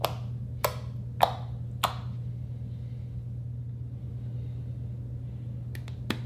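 Fingers poking fluffy slime, giving four sharp pops about every half second as air pockets in the slime burst. Near the end, a couple of quick light clicks as a lipstick is handled.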